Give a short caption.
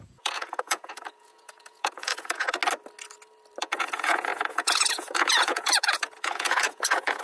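Hand tools working wood.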